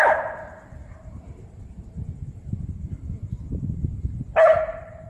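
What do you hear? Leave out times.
Dog barking: two quick sharp barks close together.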